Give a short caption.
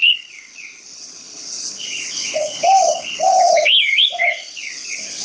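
Orange-headed thrush singing in short bursts of rapid, varied whistled notes with pauses between them, over a steady high-pitched hiss.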